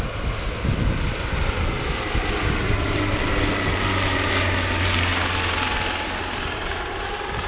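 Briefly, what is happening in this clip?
Aircraft engines of a plane low on final approach, a steady roar with a low rumble.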